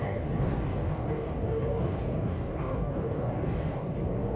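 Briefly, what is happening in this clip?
Subway train running on the steel elevated structure overhead: a loud, steady rumble with short high wheel squeals now and then.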